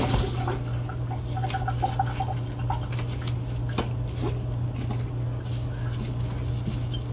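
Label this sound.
water tap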